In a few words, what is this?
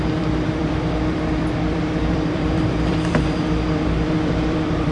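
aircraft engine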